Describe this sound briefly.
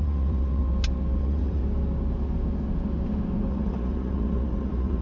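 Steady low rumble of engine and road noise heard inside the cabin of a moving camper.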